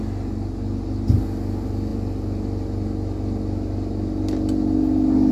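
Steady low electrical hum of lampworking equipment with a bench torch burning. There is a soft knock about a second in and a couple of faint clicks near the end.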